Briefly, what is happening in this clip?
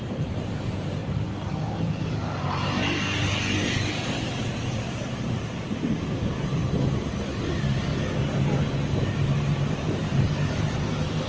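A motor vehicle engine running steadily.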